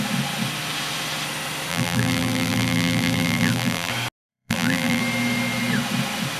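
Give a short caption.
Tormach 770 CNC mill running with the drill spindle turning, its motors giving a steady hum while the axis moves whine in about six repeated strokes, each rising in pitch, holding and falling away as the drill feeds and retracts through the guide bushings.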